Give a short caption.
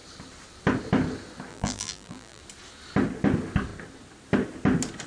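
Fireworks shells bursting: about a dozen sharp bangs at irregular intervals, some in quick pairs, each trailing off in a short echo.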